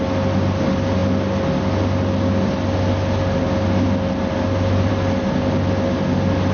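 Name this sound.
boat engine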